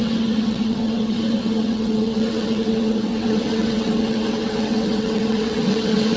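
Touchless car wash spraying foam and water onto the car, heard from inside the cabin: a steady rushing hiss over a steady machine hum.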